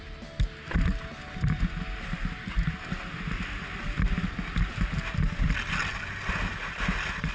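Sliding fast downhill on a groomed, hard-packed ski slope: a scraping hiss of edges on snow that swells near the end, with irregular knocks as the camera's wearer rides over bumps, and wind rumbling on the microphone.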